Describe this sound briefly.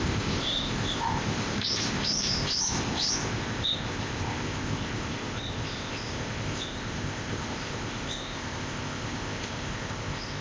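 Birds calling.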